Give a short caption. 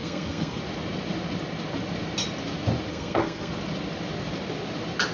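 Metal spatula stirring and clinking against a pan of simmering curry: several sharp clinks spread through, over a steady background hiss.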